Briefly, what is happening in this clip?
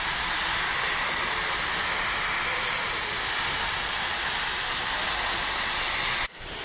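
Green hand-pump pressure sprayer misting water onto potting soil: a steady hiss of spray.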